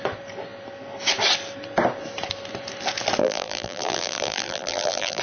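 Trading-card pack wrapper crinkling and tearing as a pack is opened and the cards are handled, with scattered sharp crackles that grow busier after the first few seconds.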